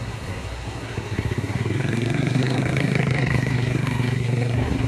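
An engine running steadily, growing louder about one and a half seconds in and dropping off sharply right at the end.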